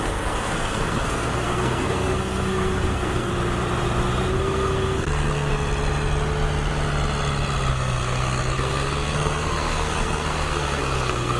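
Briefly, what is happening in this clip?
Kubota tractor's diesel engine running under load as it drives a rear rotary tiller through wet mud.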